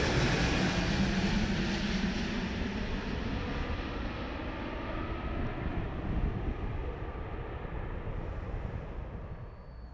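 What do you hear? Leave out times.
Boeing 777-200 airliner on final approach with its gear down, its twin turbofan engines building to a loud rushing whine as it passes low overhead.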